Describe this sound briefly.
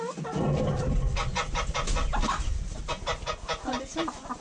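Chickens clucking and squawking.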